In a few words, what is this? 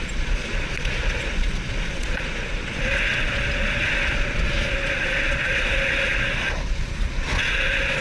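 dog sled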